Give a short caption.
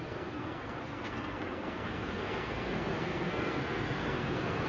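ATR 72-600's two Pratt & Whitney PW127 turboprop engines and six-bladed propellers at takeoff power as the airliner lifts off and climbs out.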